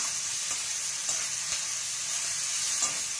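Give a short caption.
Grated onions sizzling in hot oil in a metal kadhai, stirred with a metal spatula that scrapes and clicks against the pan.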